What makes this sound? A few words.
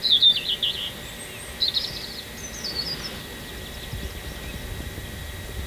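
bird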